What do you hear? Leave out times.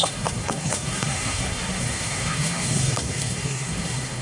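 Meat cleaver chopping roast pork on a thick round wooden chopping block.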